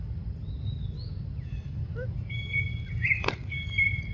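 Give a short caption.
Forest ambience: a steady low rumble with a few faint bird chirps.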